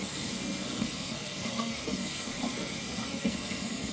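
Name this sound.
water tap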